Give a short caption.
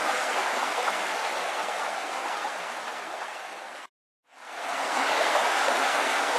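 Steady rush of running water, like a flowing stream.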